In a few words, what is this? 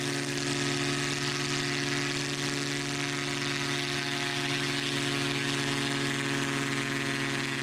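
paramotor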